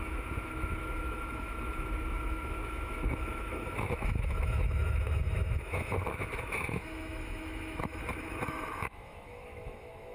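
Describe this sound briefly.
PAC 750XL's Pratt & Whitney PT6A turboprop running as the plane taxis, heard from inside the cockpit: a steady rumble with a thin whine over it and a few knocks.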